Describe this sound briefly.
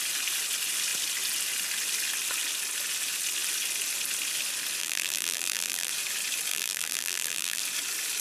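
Fish frying in oil in a nonstick pan on a portable gas stove.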